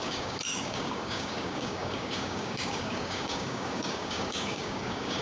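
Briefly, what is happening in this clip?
Close-miked eating sounds: fingers squishing rice and fried bitter gourd together on a plate, and chewing. These come as irregular soft, wet clicks.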